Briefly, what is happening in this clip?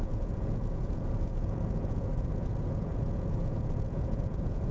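Steady low drone of vehicle cabin noise from inside a moving vehicle, with a faint even hum, unchanging throughout.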